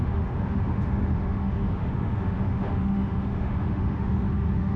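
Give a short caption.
NS VIRM double-deck electric train running steadily, a constant low rumble of wheels on rails heard from the driver's cab, with a few faint clicks scattered through it.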